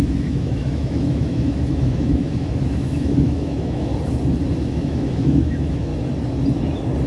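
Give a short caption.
Train running at speed, heard from inside the passenger carriage: a steady low rumble of wheels on track and running gear.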